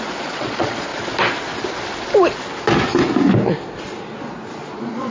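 Offal, onion and carrot frying in an electric skillet, with a steady sizzle and scattered clicks. A glass lid clatters onto the pan in a few sharp knocks about two and a half to three and a half seconds in, and the sizzle is muffled after that.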